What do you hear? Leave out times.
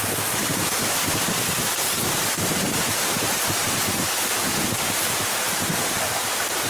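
Steady outdoor hiss with a few faint rustles and light taps as a cut tree branch is handled and held up against a frame of lashed branches.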